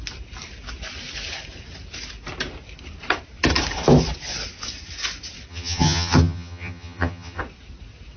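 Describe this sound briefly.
A square of stiff painted card being handled on a cutting mat: a light rustle as it is gripped.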